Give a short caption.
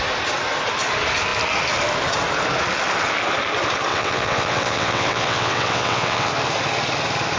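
A vehicle engine running steadily.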